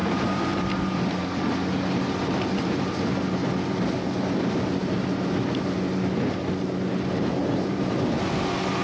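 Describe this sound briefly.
Small boat's outboard motor running steadily at cruising speed, with wind buffeting the microphone.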